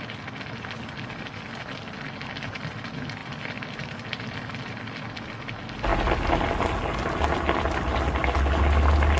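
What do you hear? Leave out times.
Spicy soft-tofu stew bubbling in an earthenware ttukbaegi pot, a dense crackle of bursting bubbles.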